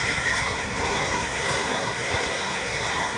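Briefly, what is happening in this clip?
South Western Railway electric multiple-unit train passing at speed close by, its wheels on the rails making a dense rushing roar.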